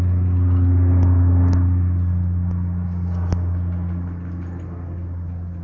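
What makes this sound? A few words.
gong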